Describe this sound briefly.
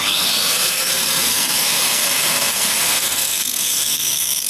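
Angle grinder with a flap disc grinding the lip off the inner edge of a car's spinning cast-iron brake disc.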